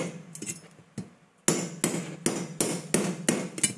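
Large knife hacking at a whole coconut: repeated chopping strikes into the husk and shell, a few scattered at first, then faster and harder at about three a second from a little under two seconds in. The coconut is not giving way to the blows.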